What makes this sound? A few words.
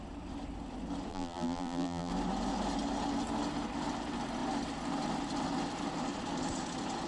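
tractor mower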